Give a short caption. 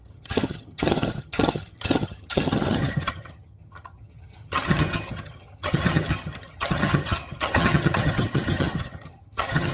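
Repeated pull-starting of a small Rato four-stroke engine on a gasoline water pump: more than a dozen short bursts of cranking from the recoil starter, with the engine failing to start.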